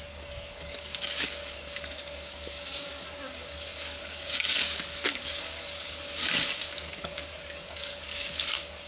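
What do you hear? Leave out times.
Asian elephant grazing: a few short rustling swishes of grass being pulled.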